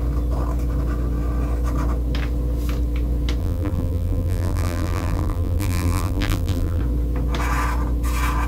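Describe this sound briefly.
Sharpie fine-point permanent marker drawn across paper in short, irregular strokes, going over outlines again and again to make the lines thicker. A faint steady hum runs underneath.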